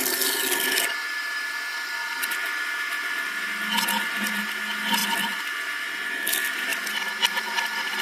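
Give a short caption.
Electric twin-shaft shredder running with a steady whine, its cutter blades chewing soft foam toy pieces in irregular bursts of squishing and crunching.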